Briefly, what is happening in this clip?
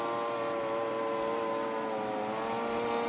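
Radio-controlled model airplane flying overhead, its engine and propeller making a steady drone.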